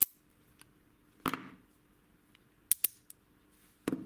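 Brass padlocks being handled, with one set down on a workbench: a sharp metallic click just after the start, a knock about one and a half seconds in, and two quick clicks near the end.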